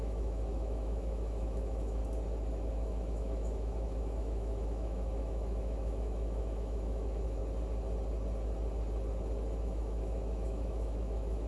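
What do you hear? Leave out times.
Steady low rumble with a faint hum: unchanging room background noise.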